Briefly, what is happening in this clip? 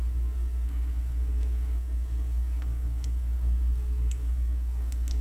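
Steady low hum with a handful of faint computer mouse clicks scattered through it.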